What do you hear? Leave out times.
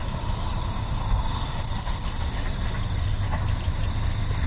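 Crickets chirping faintly.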